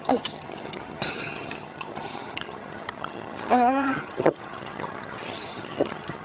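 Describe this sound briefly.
People eating fried singaras (Bengali samosas) at a table: soft bites, chewing and small clicks of handling.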